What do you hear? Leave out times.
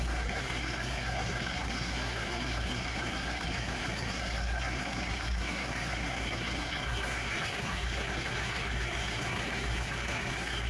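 Safari jeep's engine idling steadily, a constant low rumble.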